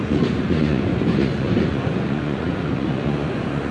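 Freight train of covered hopper cars rolling past at steady speed: a continuous rumble of steel wheels on the rails, with repeated clacks as the wheels run over the track.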